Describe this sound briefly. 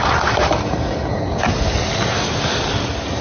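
Flatbread frying in a nonstick pan with a steady hiss, while a spatula gives a few light clicks against the pan.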